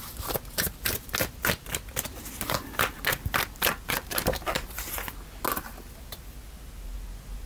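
A Dreams of Gaia tarot deck being shuffled by hand: a quick run of sharp card clicks, several a second, that stops about five seconds in.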